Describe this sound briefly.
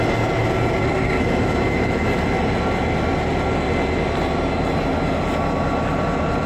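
EMD SD40-2 diesel locomotive idling close by: the steady low hum of its 16-cylinder two-stroke engine, with thin, steady whining tones over it.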